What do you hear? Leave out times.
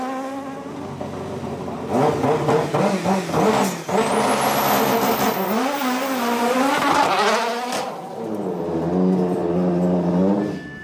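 A rally car's engine revving hard, its pitch swinging up and down again and again as the car slides through dirt, with several brief dips and a few high whining sweeps on top.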